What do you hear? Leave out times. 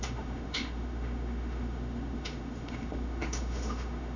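Close-miked eating sounds: a person chewing a mouthful of rolled egg omelette, with scattered soft mouth clicks, smacks and chopstick taps.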